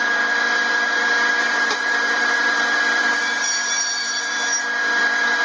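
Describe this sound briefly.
Table saw running steadily while strips are ripped from prefinished maple plywood.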